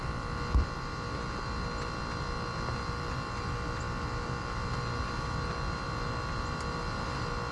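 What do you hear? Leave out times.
Lennox Merit heat pump outdoor unit running through its defrost cycle: a steady hum with several held tones.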